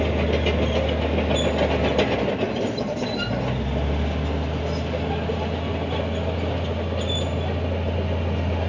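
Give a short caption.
Komatsu crawler bulldozer working: a steady diesel engine hum with the metallic clatter and clicking of its steel tracks. The low hum drops out briefly a few times.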